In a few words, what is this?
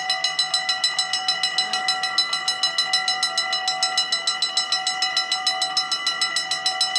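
crossing bell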